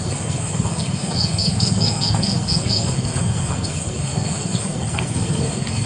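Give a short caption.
Night insects calling.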